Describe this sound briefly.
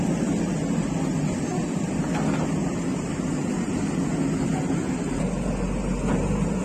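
JCB backhoe loader's diesel engine working under load as its front bucket pushes mud and rubble.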